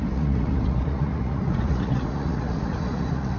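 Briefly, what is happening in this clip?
Steady road and engine noise heard from inside a moving car.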